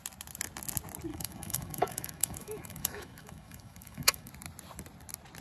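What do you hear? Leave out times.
Wood campfire crackling, with many irregular sharp pops and snaps.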